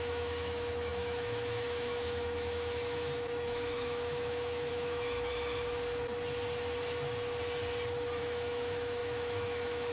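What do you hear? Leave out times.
Sandblasting gun in a blast cabinet stripping a metal part.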